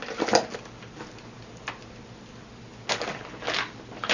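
Packaging being handled: several short rustles and scuffs of foam sheeting, paper and cardboard box parts, the last three coming close together near the end.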